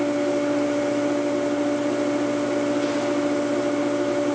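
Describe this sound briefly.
1978 Blanchard 22K-42 vertical spindle rotary surface grinder running with a steady hum.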